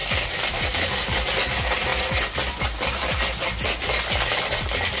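Ice rattling hard inside a stainless steel cocktail shaker as it is shaken, a fast, steady clatter of ice against metal.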